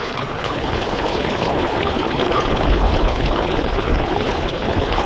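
Innards stew simmering in a large metal wok: a steady sizzle and bubbling with many small pops. A brief low rumble comes about three seconds in.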